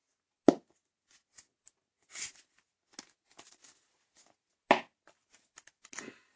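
Collapsible Tupperware bowl being pulled open, its folding rings popping out one after another. There are a few sharp snaps, the loudest about four and a half seconds in, with light plastic crinkling between them.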